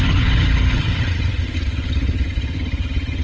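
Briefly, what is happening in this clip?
A motor vehicle's engine running under way, its pitch rising and falling with the throttle over a steady low rumble, with rattling and several short bursts of noise.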